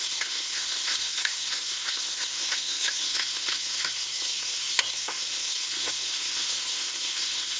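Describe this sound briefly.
Small pieces of beef steak sizzling in hot oil in a stainless steel pot: a steady frying hiss with many small crackles.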